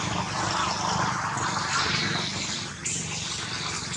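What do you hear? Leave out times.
Outdoor forest ambience.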